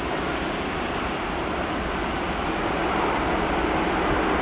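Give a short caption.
Jet engines of an Airbus A330 airliner on final approach.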